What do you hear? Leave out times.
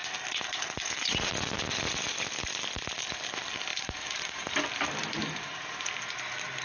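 A tempering of mustard seeds, cumin and curry leaves in hot coconut oil, sizzling with a hiss and quick crackling pops.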